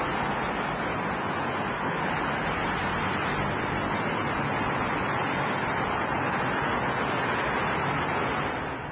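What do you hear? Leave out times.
Steady rush of freeway traffic passing below on a multi-lane expressway, a dense, even noise of tyres and engines with no single vehicle standing out.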